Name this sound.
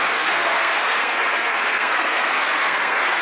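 audience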